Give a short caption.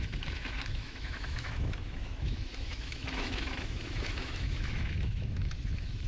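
Wind buffeting a helmet camera's microphone as a downhill mountain bike rolls fast over a dirt trail, with tyre noise and the knocks and rattle of the bike over bumps.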